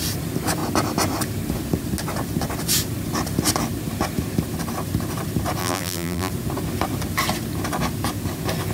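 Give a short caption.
Felt-tip marker writing on paper: many short, faint pen strokes in quick succession, over a low steady room hum.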